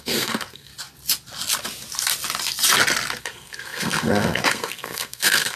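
A Hot Wheels blister pack being cracked open by hand: the plastic bubble crinkles and the cardboard card tears, in a string of irregular cracks and snaps.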